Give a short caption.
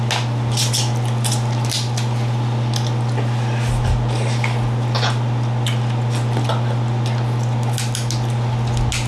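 Boiled crab leg shells being cracked and pulled apart by gloved hands: a scatter of short, sharp cracks and clicks, over a steady low hum.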